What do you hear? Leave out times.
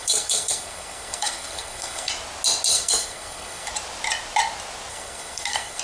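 Metal spoon scraping and clinking against the inside of a tin can as thick condensed milk is scraped out, in irregular short runs of strokes.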